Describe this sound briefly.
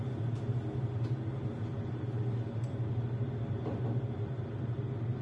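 Metal wok ladle scraping and clinking against a ceramic plate as stir-fried noodles are served, in scattered taps and scrapes, over a steady low kitchen hum.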